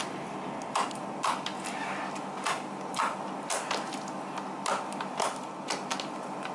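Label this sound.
slime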